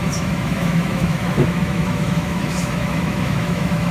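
Steady hum of a bounce house's electric air blower keeping the inflatable up, with a soft thump about one and a half seconds in.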